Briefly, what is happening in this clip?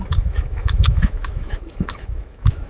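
Chewing of boiled pork small intestine and kidney.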